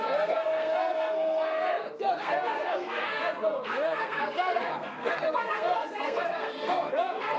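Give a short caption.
Loud, overlapping voices in fervent prayer.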